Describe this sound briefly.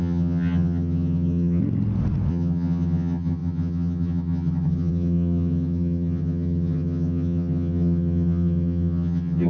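Harley-Davidson V-Rod Muscle's liquid-cooled V-twin with Vance & Hines Competition Series slip-on exhausts, pulling away and riding through city traffic, its note rising and falling in pitch several times as the rider accelerates, shifts and rolls off. Heard through a microphone inside the rider's helmet.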